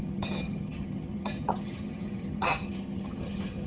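A spoon clinking against a glass bowl and glass dessert cups as crushed biscuit-and-butter crumbs are scooped and spooned in: a few light clinks, the loudest a ringing one a little past halfway, over a low steady hum.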